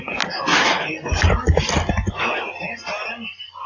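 A few sharp computer keyboard and mouse clicks under a soft, breathy murmur of voice.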